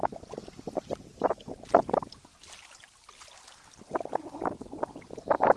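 Small waves lapping and slapping against a kayak hull in short, irregular splashes, heaviest and loudest near the end.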